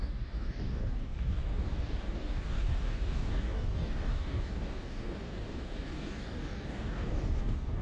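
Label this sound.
wind noise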